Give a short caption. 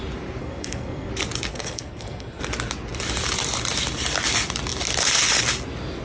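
Crinkling plastic packaging of a diamond painting kit being handled.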